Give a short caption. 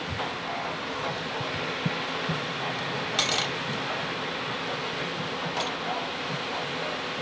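Steady hum and hiss of room air-handling and equipment cooling fans.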